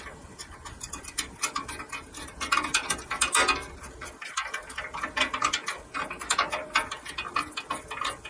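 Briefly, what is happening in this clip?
Small screwdriver turning a tiny screw to fasten a chrome headlight onto a pressed-steel toy truck body: a run of light, irregular metallic clicks and ticks.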